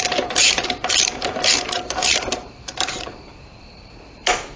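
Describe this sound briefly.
Socket ratchet clicking in runs of quick strokes as it drives quarter-inch Allen bolts down.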